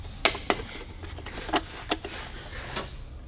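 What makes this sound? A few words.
ratchet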